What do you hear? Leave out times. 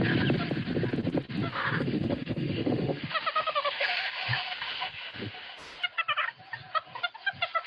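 Meerkat pups calling without pause, a dense run of short, quick, chirping calls: the begging and contact calls by which pups tell the group 'feed me' and 'I'm here'. The calls are heard through a camera recording played back over a video call.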